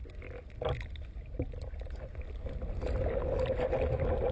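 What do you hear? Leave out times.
Muffled underwater sound heard through a GoPro's waterproof housing during snorkeling.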